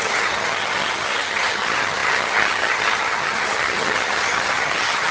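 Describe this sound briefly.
A packed hall's audience applauding.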